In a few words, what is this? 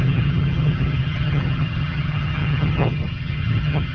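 boat engine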